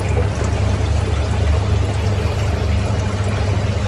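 Submersible aquarium pump running, a steady low hum under a constant wash of moving water.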